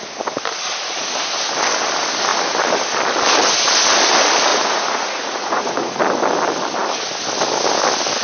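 Ocean surf: waves breaking and washing through the shallows as a steady rush, swelling loudest as a wave breaks about three and a half seconds in.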